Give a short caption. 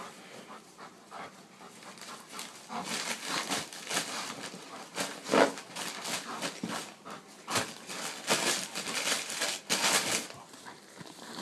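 A dog tearing and chewing at paper: irregular crinkling and ripping, on and off.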